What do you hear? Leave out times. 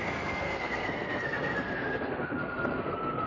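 Motorcycle on the move, picked up by the rider's head-worn Google Glass: a steady rush of wind and engine noise, with a thin whine that slowly rises and falls in pitch.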